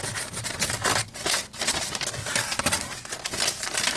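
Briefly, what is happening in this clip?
Sped-up small clicks and taps of a screwdriver tightening the clamp screws on a knife-sharpening jig.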